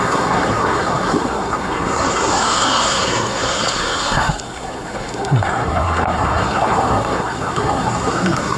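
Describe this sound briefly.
Underwater ambience: a steady watery rushing noise, broken by a few sharp clicks and knocks.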